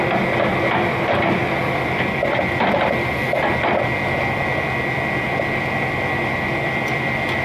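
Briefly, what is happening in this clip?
Clausing Colchester 8031 engine lathe running, its spindle and chuck turning with a steady hum and a high, even whine.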